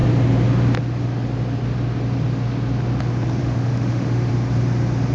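Steady mechanical hum over an even hiss from running machinery, with a single sharp click about half a second in.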